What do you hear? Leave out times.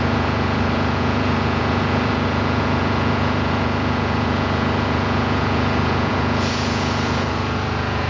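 Diesel engine of a heavy-haulage tractor unit running steadily close by as the rig creeps forward.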